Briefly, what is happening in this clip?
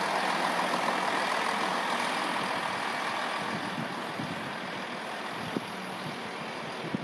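East Midlands Trains Class 158 diesel multiple unit running past and away.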